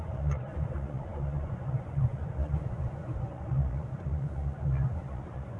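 Manual car driving slowly in third gear, heard from inside the cabin: a steady low rumble of engine and road that rises and falls unevenly.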